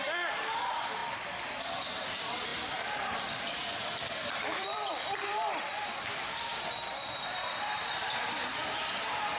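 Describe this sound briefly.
Basketball game sounds in a large echoing hall: a ball bouncing on the court, short high sneaker squeaks, and players and spectators calling out and talking.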